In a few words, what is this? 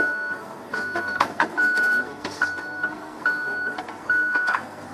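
backup alarm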